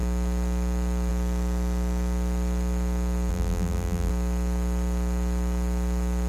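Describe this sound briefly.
Steady electrical mains hum: a low, unchanging buzz with a stack of overtones above it, and a faint hiss.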